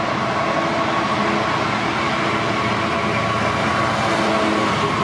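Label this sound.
train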